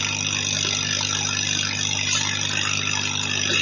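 Hot air rework station blowing a steady stream of hot air through its nozzle, turned down to low airflow, with a steady fan hum underneath.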